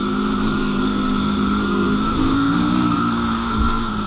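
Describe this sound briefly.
Suzuki LTR 450 quad's single-cylinder four-stroke engine running under throttle while riding, its pitch rising and falling several times as the rider opens and closes the throttle and shifts.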